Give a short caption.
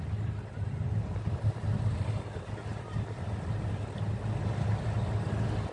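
Steady low rumble of a boat engine running at sea.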